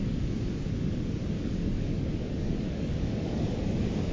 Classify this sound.
Soundscapes > Nature